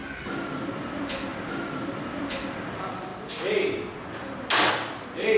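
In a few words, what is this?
smack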